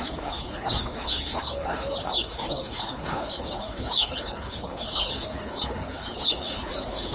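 Small birds chirping over and over in short high notes, over a low steady background hum.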